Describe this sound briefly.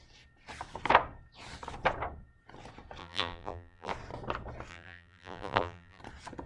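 Pages of a hardcover picture book being opened and turned.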